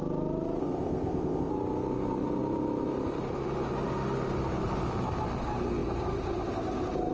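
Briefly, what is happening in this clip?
Go-kart engine running hard, its pitch rising and falling again and again as the kart accelerates and slows.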